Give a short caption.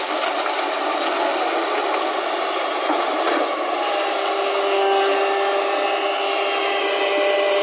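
JCB tracked excavator's diesel engine running steadily as the machine digs and swings.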